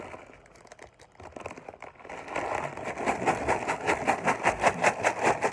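A clear plastic bag full of small Lego studs being shaken to mix them, the plastic pieces rattling inside the crinkling bag. It starts as a quieter rustle, then about two and a half seconds in becomes a fast, even rattle of about four shakes a second.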